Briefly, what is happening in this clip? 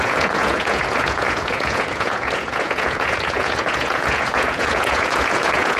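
An audience applauding.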